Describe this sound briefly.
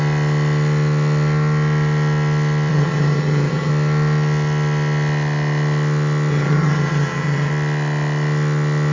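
Small electric motor of a converted washing-machine pump running with a steady hum.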